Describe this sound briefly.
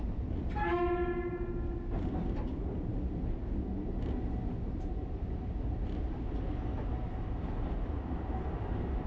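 Alishan Forest Railway train running with a steady low rumble.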